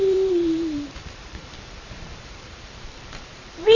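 A toddler's long drawn-out vocal sound, high and falling in pitch, fading out about a second in; another starts just at the end.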